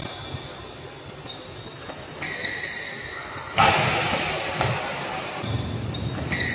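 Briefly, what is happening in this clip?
A volleyball being struck during a rally.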